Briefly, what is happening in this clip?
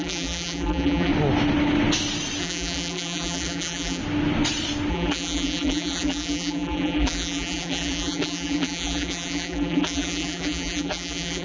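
Compressed-air paint spray gun hissing as it sprays base coat at about 1.5 bar in repeated passes, the trigger let off for short moments between them and the hiss swelling louder a few times. A steady low hum runs underneath.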